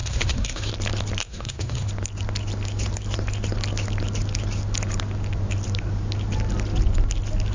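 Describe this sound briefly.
Persian cats eating close to the microphone: quick, crisp chewing and biting clicks that go on throughout, over a steady low hum.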